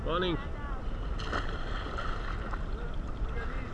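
Sea water lapping and sloshing around a camera held at the surface, over a low wind rumble. A short voice sound comes near the start, and a brief splashy burst follows about one and a half seconds in.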